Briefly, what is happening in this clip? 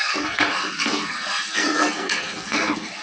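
Green cowpeas with onion and tomato sizzling in oil in a nonstick kadai while a metal slotted spatula stirs them, scraping and clinking against the pan.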